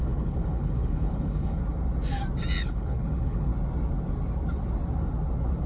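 Steady loud wind buffeting and road rumble inside a moving car with a window down. Two short bursts of a person's laughter about two and a half seconds in.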